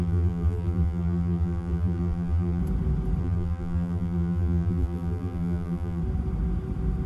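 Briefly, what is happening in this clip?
Airbus A319 cabin noise: its IAE V2500 jet engines running steadily, a deep, even rumble with a constant hum over it.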